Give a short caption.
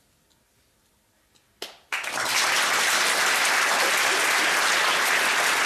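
Theatre audience applauding.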